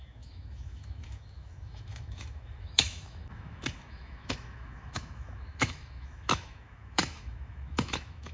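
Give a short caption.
A short-handled hoe chops into loose soil while potatoes are dug out of a ridge, with a sharp scraping click at each stroke.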